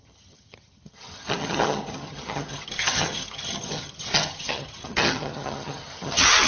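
A pit crew working fast: a rapid run of knocks, clunks and thuds, then three loud hissing rushes near the end.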